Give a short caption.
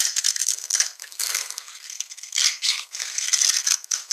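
Dry soap being cut and crushed.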